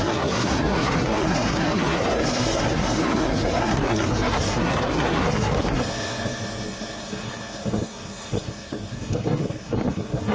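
Wind buffeting the microphone, loud and rough, over a double-decker bus pulling away and passing street traffic. The wind eases about five and a half seconds in, leaving the traffic.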